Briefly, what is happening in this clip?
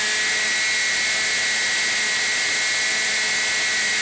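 Radio-controlled flying wing's motor and propeller running in flight, heard loud and close from a camera on the wing: a steady high whine whose pitch drifts slightly with the throttle, over a dense rush of wind and propeller noise.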